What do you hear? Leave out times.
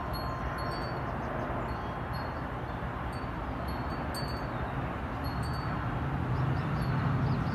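Empty cat food cup batted about by kittens on a concrete step, giving scattered light clicks and tinkling clatters.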